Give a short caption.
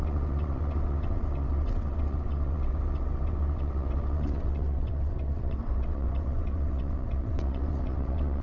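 Volvo semi truck running down the highway, heard from inside the cab.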